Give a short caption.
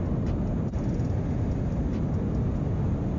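Loud, steady rush of water churning from a dam spillway into the river, with a few faint clicks.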